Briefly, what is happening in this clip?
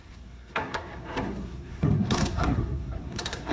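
A ratchet wrench turning the drive screw of a ball joint press that is pressing out a truck's lower ball joint.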